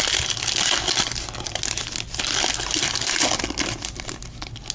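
Foil wrapper of a Panini Prizm football card pack crinkling and tearing as it is pulled open by hand, in irregular crackles.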